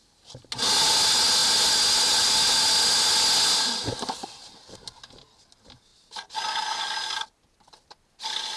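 Electric motor of a drain-cleaning machine running with a steady whine for about three seconds, then switched on twice more in shorter bursts near the end.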